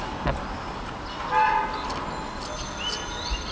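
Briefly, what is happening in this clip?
Vehicle horns honking in street traffic.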